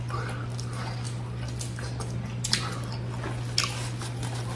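Close-up mouth sounds of eating seafood-boil shrimp and crab: soft chewing with a few short sharp clicks, the loudest about two and a half and four seconds in, over a steady low hum.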